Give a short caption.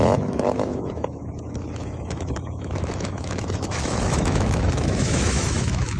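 Harley-Davidson V-twin motorcycles running at road speed, recorded from one of the bikes.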